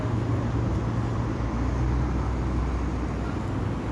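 Road traffic: a motor vehicle's engine running close by with a low, steady hum, over general street noise.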